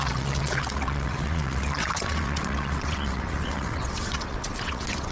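Water sloshing and dripping as a wet fishing net and a wire-hoop fish trap are handled in the shallows, with a few short splashes, the clearest about two seconds in. A steady low hum runs underneath.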